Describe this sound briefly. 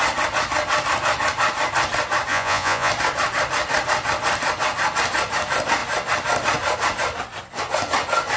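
Handsaw cutting through jackfruit wood in quick, steady back-and-forth strokes.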